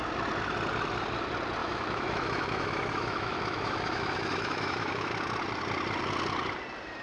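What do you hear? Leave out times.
Class 37/4 diesel locomotive's English Electric V12 engine idling.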